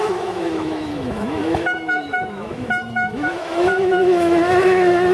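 Off-road rally buggy's engine at speed: the revs drop and pick up twice near the middle, then the engine pulls hard and louder as the buggy slides through a gravel corner.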